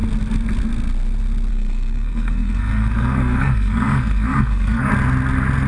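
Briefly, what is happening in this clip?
Kawasaki SXR800 stand-up jet ski's two-stroke twin engine running under way.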